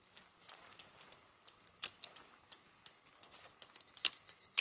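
Irregular sharp clicks and taps of tent poles and their plastic clips being handled while a dome tent is pitched, the two loudest a little past four seconds in.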